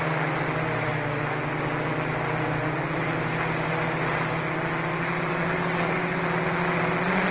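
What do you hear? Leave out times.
Quadcopter's four SunnySky 980KV brushless motors spinning 10x4.5 propellers, heard from the onboard camera as a steady drone in flight. Its pitch shifts slightly now and then as the motors adjust, with a thin high whine above it.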